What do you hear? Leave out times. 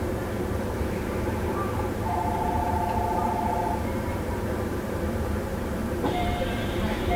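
Running sound recorded aboard a 313 series electric train moving along the line.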